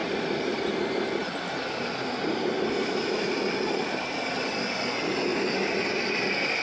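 Radio-controlled scale model trucks and a tracked loader running: a steady mechanical hum, with a high whine that grows louder over the last couple of seconds.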